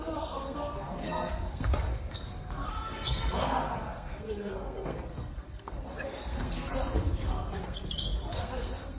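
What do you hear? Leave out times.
Family-badminton rackets striking a shuttlecock during a rally, a few sharp hits echoing in a large gymnasium.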